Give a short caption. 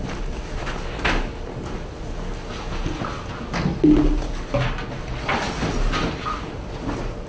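Room sounds: scattered knocks and clicks, a few short squeaks and indistinct voices, over a faint steady hum.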